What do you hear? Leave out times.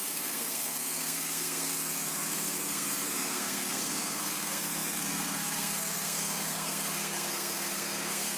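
High-pressure washer spraying water, a steady loud hiss.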